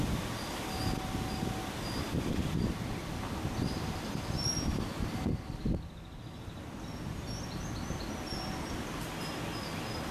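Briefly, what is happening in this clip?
Diesel-electric locomotive hauling a passenger train slowly into a station: a steady engine drone with wheels rumbling on the rails and irregular low thumps.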